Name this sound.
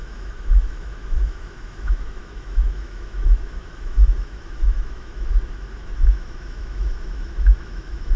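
footsteps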